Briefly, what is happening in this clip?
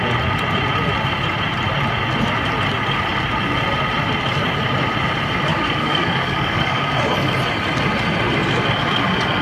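Sound-fitted model Class 47 diesel locomotive running, its small speaker giving a steady engine drone.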